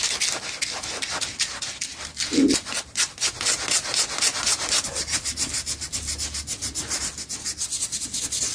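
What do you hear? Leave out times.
Small metal part being hand-sanded with a folded piece of abrasive paper.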